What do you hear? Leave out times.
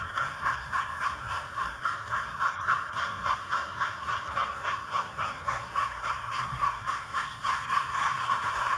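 Model railway train running on the layout's track.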